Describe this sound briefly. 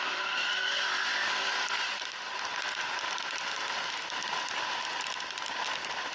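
Riding a Suzuki Address 110 scooter through slow traffic in the rain.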